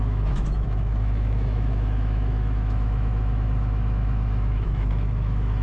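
Tractor running with a feed wagon unloading feed down its discharge chute into a wooden bunk, heard from inside the tractor cab: a loud, steady machine drone with a brief clink about half a second in.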